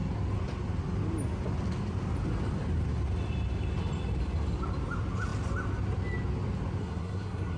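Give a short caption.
Street background noise: a steady low rumble of traffic.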